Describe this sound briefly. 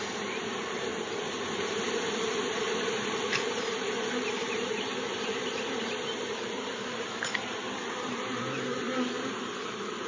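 Honeybee colony buzzing from an opened nucleus box, a steady dense hum of many bees. A few sharp clicks stand out.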